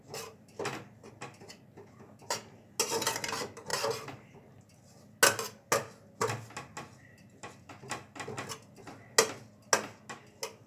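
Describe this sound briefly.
Flat metal spatula scraping and knocking against a black wok-style pan as a crumbly semolina mixture is stirred and broken up: irregular clinks.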